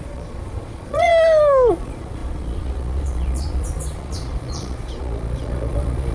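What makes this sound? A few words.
cat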